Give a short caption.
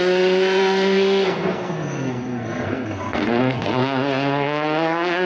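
Rally cars on a tarmac stage, among them a Citroën DS3 and a Peugeot 207, passing one after another at full attack: loud engines revving hard, pitch climbing through the gears and dropping sharply on braking and downshifts.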